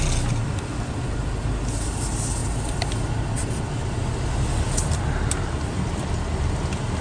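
Car engine and tyre rumble heard from inside the cabin while driving slowly, a steady low drone with a few light clicks.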